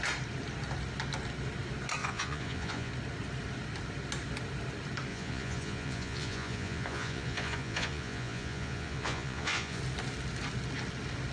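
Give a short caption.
Onions and chopped vegetables sizzling in a frying pan, with a spatula stirring them and knocking sharply against the pan several times. A steady low hum runs underneath.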